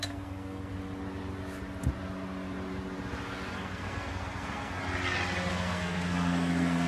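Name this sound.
engine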